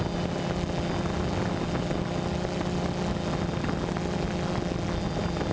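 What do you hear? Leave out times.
Multirotor drone's electric motors and propellers buzzing steadily as it hovers, the pitch shifting a couple of times as the motors change speed, with wind rushing over the onboard microphone.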